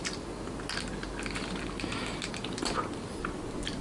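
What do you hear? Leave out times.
Plastic sauce sachet crinkling and crackling as it is torn and squeezed out, heard close up as a run of small crackles with a few sharper clicks.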